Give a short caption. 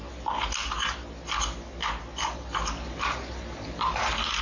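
Dried Chinese herbal ingredients rustling and crunching as a wooden spoon scoops and stirs through them in a wooden compartment box. The small crackles and clicks come in irregular spells.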